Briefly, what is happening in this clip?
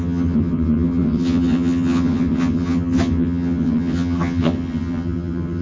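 Utility knife slicing through carpet backing along the edge, in many short rasping strokes, with the cut strip scraping as it is pulled away. A steady low hum runs underneath throughout.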